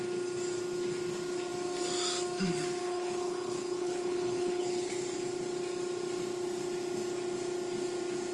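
Automatic tunnel car wash machinery running: a steady motor hum over a hiss of spraying water, with a single knock about two and a half seconds in.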